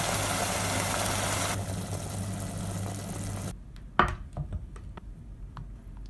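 Keema curry simmering in a pot, a steady bubbling hiss over a low hum. About three and a half seconds in it cuts to quiet, and a ladle knocks once against a ceramic plate, followed by a few soft clicks as curry is spooned onto it.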